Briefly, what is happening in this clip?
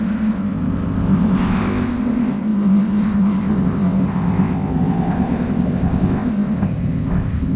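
Yamaha R15 V3's single-cylinder engine running at speed, with heavy wind rush on the microphone.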